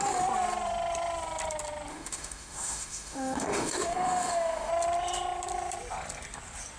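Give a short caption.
Metal spoon clinking and scraping against a steel cooking pot while thick mango murabba is scooped.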